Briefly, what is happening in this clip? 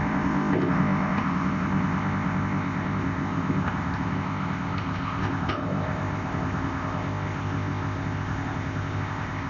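Small gasoline engines of a firewood processor and its conveyor running steadily.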